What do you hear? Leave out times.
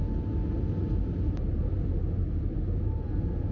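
Airbus A320-family jet airliner's cabin noise from a window seat over the wing: the steady, loud, low rumble of the turbofan engines and the airflow over the fuselage in flight, with faint steady hums above it.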